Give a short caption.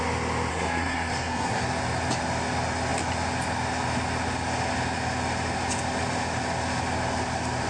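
Skid-steer loader's diesel engine running steadily, driving a hydraulic log splitter attachment, with a few sharp cracks of wood splitting.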